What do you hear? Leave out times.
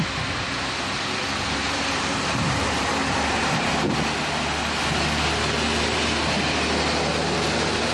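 A Kantō Railway KiHa 0-series diesel railcar moving along the platform and passing close by, its diesel engine humming steadily under a wash of wheel and rail noise.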